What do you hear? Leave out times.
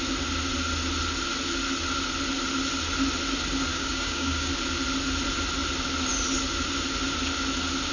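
Heavy rain pouring down in a violent storm: a steady, even hiss with a low rumble underneath.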